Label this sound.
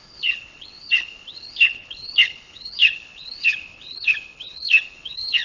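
eagle chick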